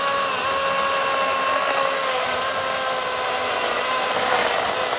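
Greenworks 40-volt GMax brushless cordless chainsaw cutting through a log: a steady high electric motor whine over the rasp of the chain chewing wood.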